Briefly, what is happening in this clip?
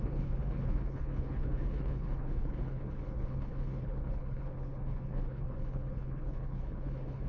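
Car driving on a highway.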